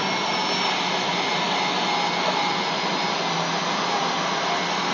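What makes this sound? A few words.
meat grinder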